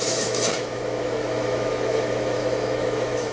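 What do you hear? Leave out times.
Stick (SMAW) welding arc crackling and sizzling steadily as an electrode runs a flare-bevel weld on thick-walled steel square tubing.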